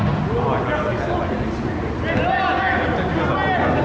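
A soccer ball kicked once just after the start, a short thump, followed from about two seconds in by players' raised voices calling out across the pitch.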